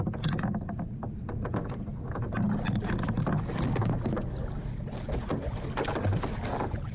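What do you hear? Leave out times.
Water splashing and sloshing beside a plastic sit-on-top kayak as a hooked smooth-hound shark is fought and hand-lined alongside.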